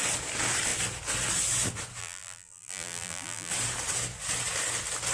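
A plastic bag being handled, rustling faintly in two stretches with a short pause about two seconds in.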